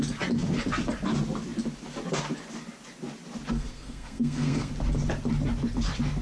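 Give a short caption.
Two Belgian Malinois puppies play-fighting.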